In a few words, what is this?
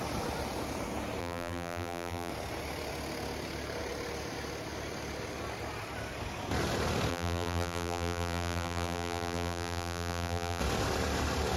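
light aircraft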